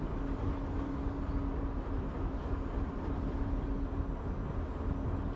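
Fishing boat's engine running steadily, a constant hum over a rushing noise of wind and sea.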